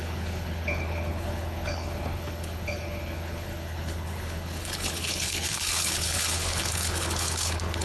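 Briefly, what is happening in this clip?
Mercedes-AMG S63's twin-turbo V8 idling with a steady low drone.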